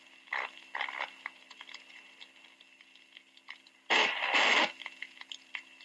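Dallas Police Dictabelt radio channel recording, played back at half speed, between transmissions: a steady low hum with faint crackles and clicks, and about four seconds in a brief, loud double burst of radio noise or garbled transmission.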